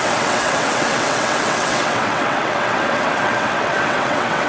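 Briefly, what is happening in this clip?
Automated gantry spray machine working in a spray booth: a loud, steady rushing hiss of spray and moving air.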